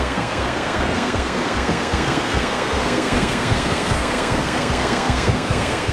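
Whitewater rapid rushing and churning around a canoe running through it, a steady loud roar of broken water, with low irregular buffeting on the microphone.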